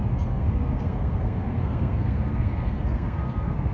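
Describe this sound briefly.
Steady low background rumble with a few faint bird chirps scattered through it.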